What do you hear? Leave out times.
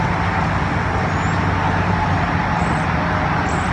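Steady rumble of distant road traffic and engines with a low hum, growing slightly louder.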